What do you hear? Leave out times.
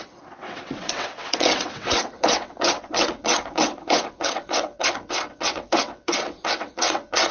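Hand ratchet wrench clicking in rapid runs of strokes as it turns bolts, stopping and starting with short pauses between runs.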